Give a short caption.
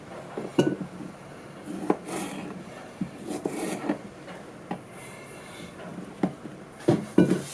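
Cucumbers being rolled and rubbed under a hand on a plastic cutting board.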